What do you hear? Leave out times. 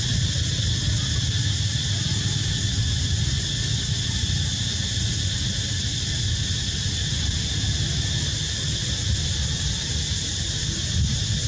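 A loud, steady insect chorus that holds several high pitches unchanged throughout, over a constant low rumble.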